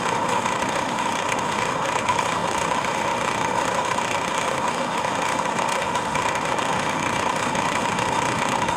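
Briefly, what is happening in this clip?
Steady mechanical hum with a constant whine running through it, unchanging throughout, with faint low swells now and then.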